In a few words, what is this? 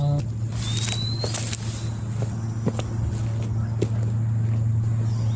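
bird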